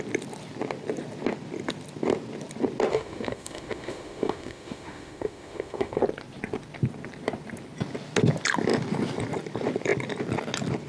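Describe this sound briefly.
Close-up crunching and chewing of a dry, crumbly substance eaten by the spoonful.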